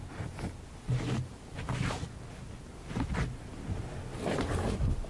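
A cat getting up and padding away across carpet close to the microphone: soft, irregular rustles and pad sounds, a few louder ones around one and a half and four and a half seconds in.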